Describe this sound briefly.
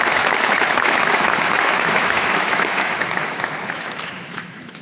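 Audience applauding.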